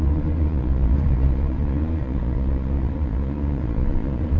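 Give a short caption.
Steady engine and road rumble inside a moving car's cabin.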